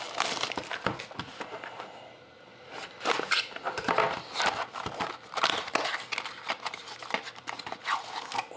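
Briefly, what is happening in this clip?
Foil-wrapped 2012-13 Fleer Retro hockey card packs crinkling and clicking as they are taken out of the box and handled.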